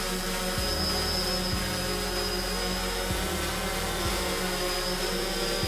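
DJI Phantom 3 quadcopter hovering low over pavement, its four motors and propellers giving a steady whine with a thin high tone above it and small shifts as it holds position for landing.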